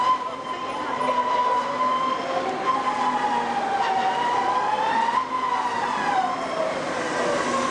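Riders on a swinging pirate-ship ride screaming together: several long, high voices overlapping without a break, wavering up and down in pitch.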